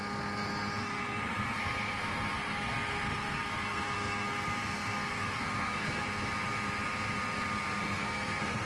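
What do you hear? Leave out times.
8 hp Johnson outboard motor running at a steady speed, driving a RIB along at planing pace.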